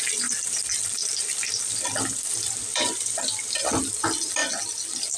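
Sliced onions frying in oil in a kadhai with a light sizzle, stirred with a wooden spatula that scrapes and knocks against the pan several times around the middle. The onions are being fried until they brown.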